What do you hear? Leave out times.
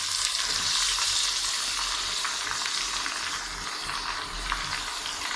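Sliced onions sizzling as they go into hot oil with fried garlic and whole spices in a metal pan.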